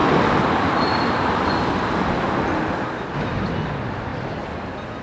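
City street traffic noise, a steady wash of passing cars, fading out over the last two seconds or so.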